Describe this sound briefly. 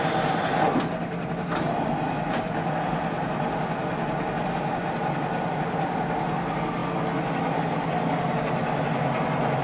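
Ward 2DB turret lathe running, with a steady machine hum.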